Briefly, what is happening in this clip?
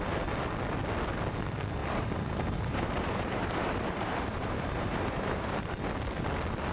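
Steady rushing noise of wind buffeting the camera microphone, heaviest in the low end with a low hum under it.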